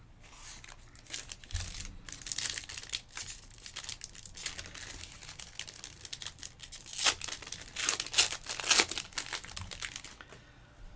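A 2023-24 Panini Phoenix basketball card pack being torn open, its wrapper crinkling and crackling, with the sharpest crackles about seven to nine seconds in.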